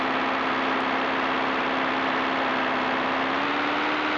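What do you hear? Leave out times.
Propeller aircraft piston engine running with a steady drone.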